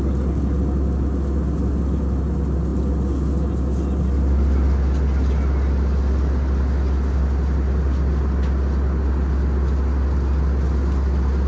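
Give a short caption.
Airbus A319-100 cabin noise in cruise flight.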